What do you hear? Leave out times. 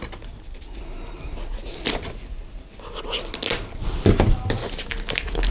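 Plastic wrapping crinkling and tearing as it is worked off a small cardboard box, with a few sharp snaps and taps.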